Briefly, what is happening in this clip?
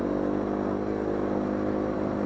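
Dirt bike engine under way, its pitch rising and falling as the throttle opens and closes and the rider shifts. It revs high.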